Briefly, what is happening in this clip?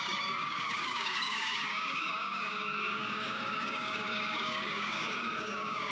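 Drift car's tyres squealing continuously as it slides, the squeal wavering up and down in pitch and dipping several times, with the engine running hard underneath.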